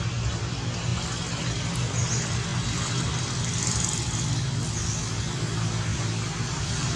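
Steady outdoor background noise: a constant low hum under an even hiss, with a few faint high-pitched swells in the middle.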